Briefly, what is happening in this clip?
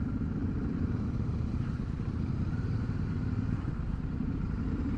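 Royal Enfield Super Meteor 650's parallel-twin engine running steadily at low revs as the motorcycle rolls slowly in and stops.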